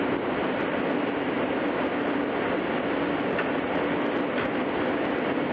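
Running noise inside an R160A-2 New York subway car under way: a loud, steady rush of wheels and motors, with a faint hum that comes and goes.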